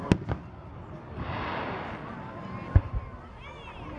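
Aerial firework shells bursting: a sharp bang a moment in with a smaller report right after, then a louder bang about three seconds in, again followed quickly by a second report.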